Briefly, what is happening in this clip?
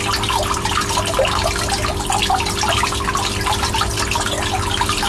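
Water trickling and dripping steadily, a dense, even patter with a faint steady hum underneath.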